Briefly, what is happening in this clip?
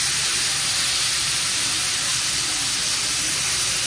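Cabbage and meat stir-frying in a hot wok: a steady loud sizzle and hiss of steam.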